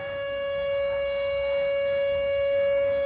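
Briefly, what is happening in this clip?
Outdoor civil defense siren sounding a tornado warning: one steady wailing tone at a fixed pitch.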